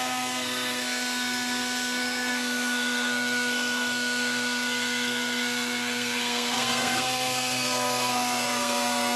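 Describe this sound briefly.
Einhell BT-HM 254 jointer/thickness planer running.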